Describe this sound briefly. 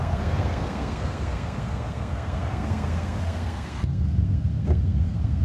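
Cars and SUVs driving slowly past close by, with engine and tyre noise over a heavy low rumble of wind on the microphone.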